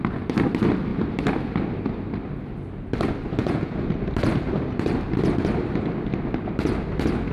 Ligong St., Taipei City - The sound of fireworks
The sound of fireworks
Binaural recordings, Sony PCM D50 + Soundman OKM II